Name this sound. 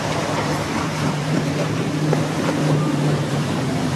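motorboat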